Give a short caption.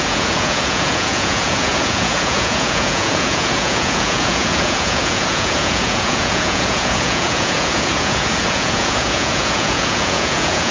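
Water from a rockwork fountain cascading down over the rocks, making a steady, even splashing rush that does not change.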